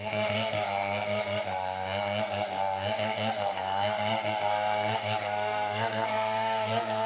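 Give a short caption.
Two-stroke chainsaw running at high revs while ripping a coconut trunk lengthwise into lumber.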